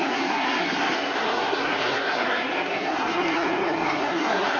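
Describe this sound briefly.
Pack of motorcycle-engined dwarf race cars racing around a dirt oval: several engines running at once, their pitches rising and falling as they rev through the turns and straights.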